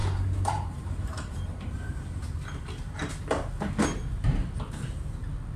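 Hand tools knocking and clicking in a plastic tool case as someone rummages through it: a scattered string of short clicks and clatters.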